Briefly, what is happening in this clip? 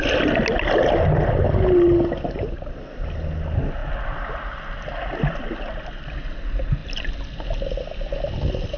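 Water heard from underwater in shallow sea: muffled sloshing and gurgling.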